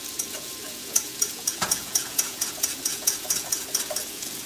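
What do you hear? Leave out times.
Wire whisk beating gravy in a metal saucepan.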